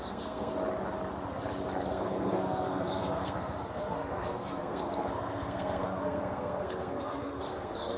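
Recorded birdsong: clusters of quick chirps and twitters over a steady low hum. It is the kind of birdsong that the Big Brother live feed played in place of the house audio to mask talk that could not be broadcast.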